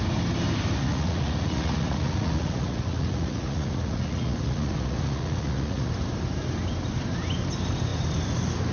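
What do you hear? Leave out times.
Outdoor background sound.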